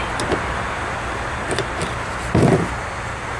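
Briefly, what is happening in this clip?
Hand work on a Martini-Henry Mk II rifle's trigger assembly.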